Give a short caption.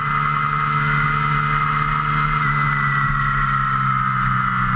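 Motorcycle engine running at road speed with steady wind rush.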